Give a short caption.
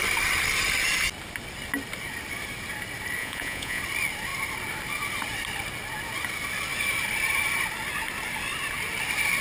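Shallow stony creek water rushing and gurgling close to the microphone.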